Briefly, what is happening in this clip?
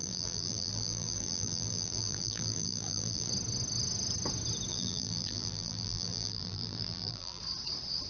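Insects singing in a continuous, rapidly pulsing high-pitched chorus.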